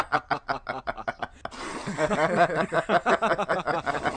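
People laughing in a rapid run of short pulses, about five or six a second, with more laughter and a hiss of background noise joining about one and a half seconds in.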